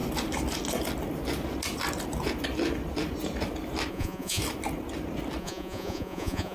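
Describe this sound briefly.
Close-miked eating of chili-salt roast duck: crisp bites, wet chewing and the tearing of duck meat and skin, with many sharp mouth clicks.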